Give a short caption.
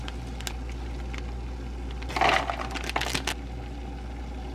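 Seasoning sachets torn and emptied into a paper cup of dry noodles.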